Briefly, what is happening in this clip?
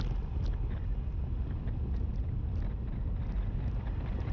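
Steady wind buffeting the microphone of a moving rider: a loud, even low rumble with a few faint ticks.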